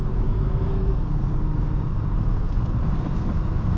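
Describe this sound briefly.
Dodge Charger R/T's 5.7-litre Hemi V8 with its new aftermarket exhaust, heard from inside the cabin under hard acceleration.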